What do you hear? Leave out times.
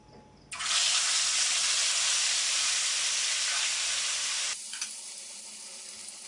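Tail half of a turmeric-and-salt-rubbed grouper frying in hot oil in a pan.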